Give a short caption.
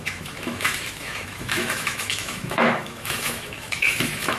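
Two people eating with their hands: chewing and the handling of fried fish and banku on ceramic plates.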